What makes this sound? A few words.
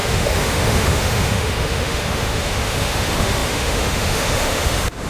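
wind and surf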